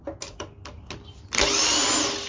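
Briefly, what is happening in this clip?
Engine oil trickling and dripping into a drain tub, with a few clicks of tools being handled.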